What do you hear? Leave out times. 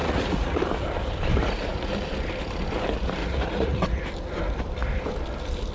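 Mountain bike rolling along, its tyres running over the ground with scattered clicks and rattles from the bike over a steady low rumble.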